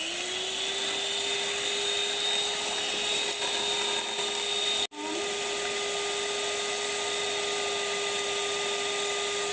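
Electric hand mixer running steadily, its beaters whisking eggs and sugar in a steel bowl. It spins up at the start, cuts out for an instant about four and a half seconds in, and picks straight back up.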